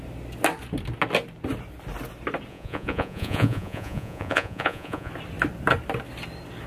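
Plastic 5-gallon water jug bumping and knocking against a storage compartment's floor and wall while being fitted under a bungee cord: a string of irregular short knocks and clicks.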